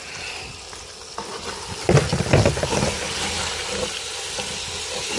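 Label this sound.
tin can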